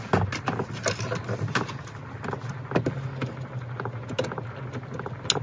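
Light, scattered plastic clicks and taps as hands handle the car's dashboard parts and the head unit's wiring plug in the opened dash, with one sharper click near the end. A faint low hum runs underneath.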